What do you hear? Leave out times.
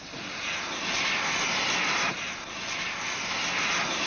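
Steam locomotive venting steam.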